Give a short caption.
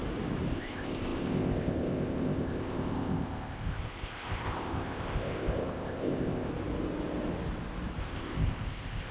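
Wind buffeting the camera microphone over the wash of surf breaking on a sandy beach. A faint steady low drone runs underneath for much of it.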